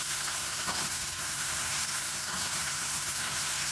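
Pak choy sizzling as it is stir-fried in a wok with oil and tom yam paste, a metal spatula scraping the pan now and then. A steady low hum runs underneath.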